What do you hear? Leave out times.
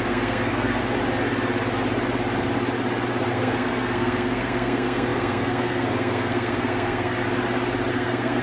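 A steady low machine hum with a faint hiss.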